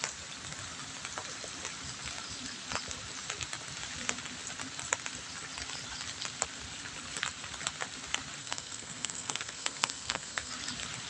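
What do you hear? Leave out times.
Light drizzle falling on leaves and the ground: a steady patter of rain with many small, scattered drop ticks.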